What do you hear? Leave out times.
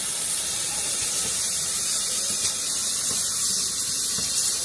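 Steam hissing from a GWR Hall class steam locomotive, with a low rumble underneath.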